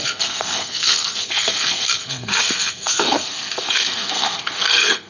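Mason's trowels scraping and spreading wet cement concrete in a trench form, with gritty scrapes and small knocks of metal on the mix.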